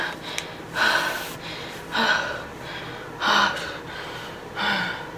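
A woman breathing heavily in five deep, audible breaths a little over a second apart. She is fighting off nausea and faintness after forcing down water.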